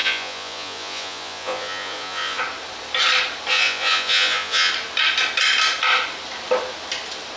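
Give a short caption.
Chopped garlic and parsley scraped and knocked off a wooden cutting board into a pot of potatoes: runs of quick clattering taps and scrapes, in three bursts with pauses between.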